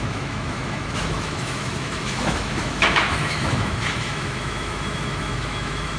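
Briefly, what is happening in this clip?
Garbage truck engine running steadily, with several short, loud hissing bursts breaking in over it.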